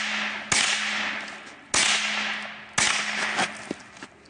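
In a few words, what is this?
rifle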